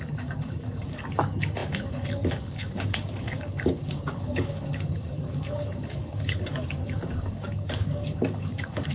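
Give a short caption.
Close-up eating sounds of khichdi eaten by hand: wet chewing and mouth smacks, small clicks, and fingers squishing soft rice and lentils on a steel plate.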